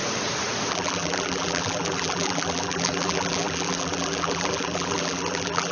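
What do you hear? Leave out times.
Shallow stream rushing steadily over rocks.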